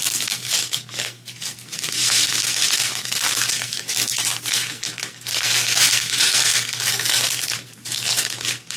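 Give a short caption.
Thin plastic zip-lock bags of resin diamond-painting drills crinkling as a strand of them is handled and turned over, the crackle swelling and fading in waves.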